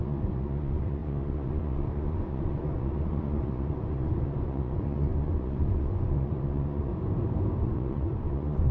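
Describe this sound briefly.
Car driving steadily at cruising speed, heard from inside the cabin: a constant low rumble of tyres, road and engine with a faint steady hum, without change.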